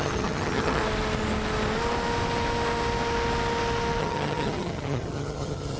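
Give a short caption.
Wind rushing over the onboard camera of an FPV aircraft in flight.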